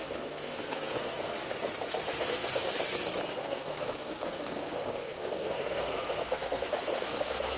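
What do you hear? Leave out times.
Lego 9V train's electric motor running steadily, with its wheels rolling along the plastic track, heard from a phone riding on the train.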